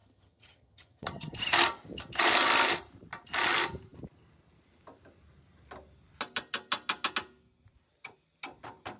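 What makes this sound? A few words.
power tool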